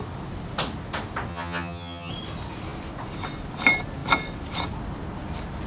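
Light clicks and taps of the black top cap of a vintage Speedy Sprayer air compressor being seated and turned by hand on its finned shroud. A few soft clicks come about half a second in, then two or three sharper clicks with a short ring about three and a half to four and a half seconds in.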